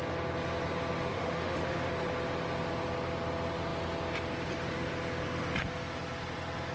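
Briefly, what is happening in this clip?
A pickup truck's engine idling, a steady hum with several constant tones.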